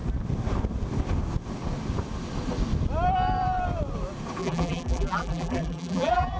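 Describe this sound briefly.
Wind roaring over the camera microphone as riders go through the hills of a B&M hyper roller coaster.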